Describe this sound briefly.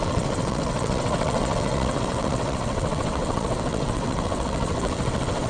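Kamov coaxial-rotor naval helicopter hovering over a ship's bow: steady rotor and turbine noise.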